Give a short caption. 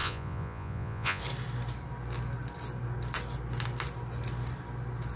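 Scattered light clicks and taps from gloved hands handling craft supplies at a resin work table, over a steady low hum.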